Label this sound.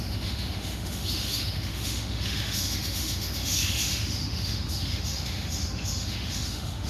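bird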